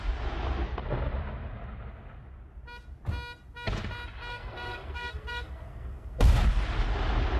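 Firework shell bursts: a loud boom just before the start rolls on as a long echoing rumble, and a second loud boom comes about six and a half seconds in with its own rumble. In between, a car horn sounds a run of short toots.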